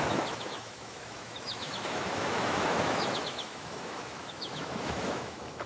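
Sea surf washing in slow swells about every three seconds, with small clusters of short high chirps over it.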